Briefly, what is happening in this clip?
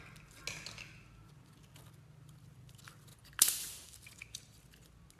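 Hands squeezing and kneading glitter slime: wet squishing with scattered sticky clicks and pops.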